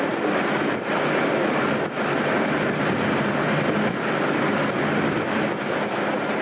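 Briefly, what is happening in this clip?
Passenger train running along the track.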